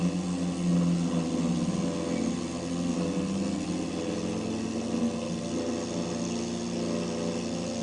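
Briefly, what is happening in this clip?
CNC router engraving lettering into fibreboard with a V-bit: the spindle motor runs steadily while the machine hums, its tones slowly rising and falling as the cutter moves.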